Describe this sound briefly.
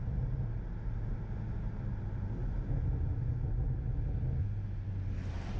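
BMW M340i's turbocharged inline-six running under way, over a steady rush of tyre noise through snow.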